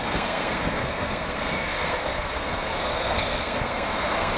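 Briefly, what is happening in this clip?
GB Railfreight Class 66 diesel locomotive and its freight train passing close, with a steady rumble and the wagons clattering over the rail joints.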